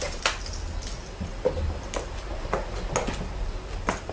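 Kittens playing with cat toys: scattered light taps, clicks and rattles at an uneven pace, with one sharp loud click right at the start.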